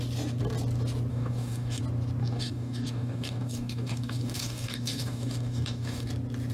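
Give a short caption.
A sheet of paper being folded and creased by hand: scattered rustles and sharp little ticks as fingers press and smooth the folds. A steady low hum runs underneath.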